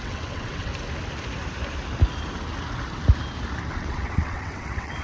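Steady rush of a small creek spilling over rocks into a pool, with two low thumps about a second apart near the middle.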